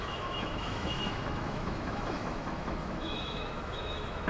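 Steady road-traffic background noise, with a faint high-pitched tone heard twice, near the start and again past the middle.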